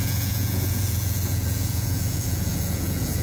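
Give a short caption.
An Amtrak passenger train passing, led by two diesel-electric locomotives.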